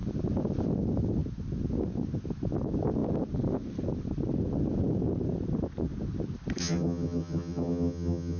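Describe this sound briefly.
Wind buffeting the camera's microphone: a gusty low rumble that keeps rising and falling.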